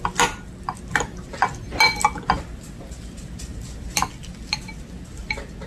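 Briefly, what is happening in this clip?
Metal spoon clinking and scraping against a ceramic bowl while mixing rice.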